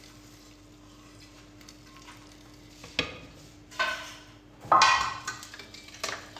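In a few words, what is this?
tadka sizzle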